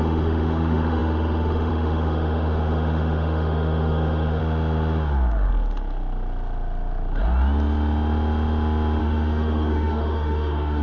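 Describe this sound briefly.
Electric motor and propeller of a foam RC aerobatic plane, heard from inside the fuselage: a steady whine whose pitch follows the throttle.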